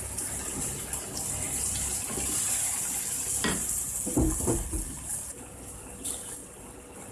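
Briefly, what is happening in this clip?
Water poured into a hot pan of stir-fried pork mince and bok choy.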